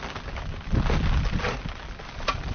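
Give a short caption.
A long-handled digging tool striking and scraping earth and stones on a cave floor in irregular strokes, over a loud, uneven low rumble.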